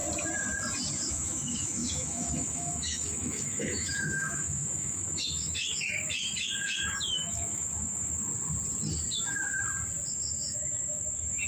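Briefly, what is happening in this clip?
Small birds chirping.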